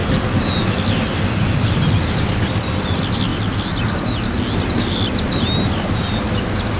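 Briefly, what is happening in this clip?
Birds chirping and singing over a faint low rumble of a distant passenger train, the rumble easing off as the train moves away.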